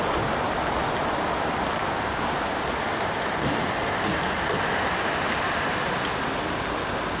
Berlin: Vermessungspunkt Friedelstraße / Maybachufer - Klangvermessung Kreuzkölln ::: 09.11.2012 ::: 01:32